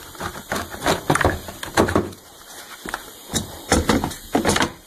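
Hard plastic clicks and knocks of a Milwaukee M18 lithium battery pack being slid off its charger and handled, several separate clacks with the loudest about two seconds in and again near the end.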